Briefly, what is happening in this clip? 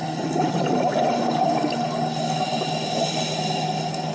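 Underwater sound on a scuba dive: a steady low hum under a gurgling water noise.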